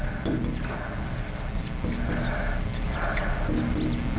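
Felt-tip marker squeaking across a glass lightboard while words are written: a quick run of short, high squeaks, several a second, one for each pen stroke.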